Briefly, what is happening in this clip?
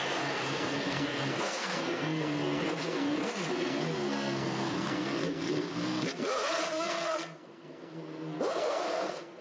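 Supercar engines: the Maserati MC12 Corsa's V12 revving loudly as it moves off slowly.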